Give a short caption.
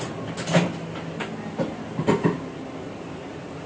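About half a dozen faint knocks and clunks, spaced out irregularly, as a lidded plastic bowl is set inside a microwave oven and handled into place.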